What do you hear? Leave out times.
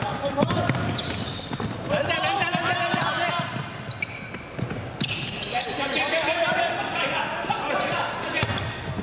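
A basketball bouncing on a wooden gym floor during a game, with players' voices calling out across the hall.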